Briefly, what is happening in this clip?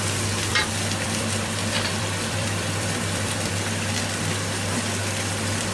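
Water mimosa and seafood sizzling in a hot non-stick wok, stirred with a wooden spatula, over a steady low hum.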